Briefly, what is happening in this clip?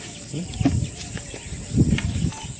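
Steady high chirring of insects, with a few low bumps and rustles of handling close by.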